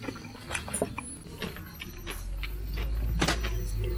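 Light clicks and taps of a spoon and chopsticks against stainless-steel camping bowls and plates, the sharpest one about three and a half seconds in, over a low rumble that builds from about halfway.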